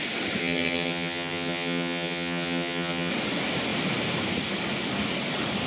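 Steady rushing noise of strong wind buffeting the microphone, mixed with surf and a shallow stream running over stones.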